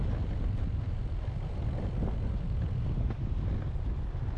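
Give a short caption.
Wind rushing over the microphone while riding a bicycle, over a steady background of city traffic with passing motor vehicles.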